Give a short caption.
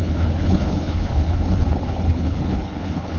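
Azimut motor yacht's inboard diesel engines running in a steady low drone as it cruises past, with the rush of its bow wave and wake over it.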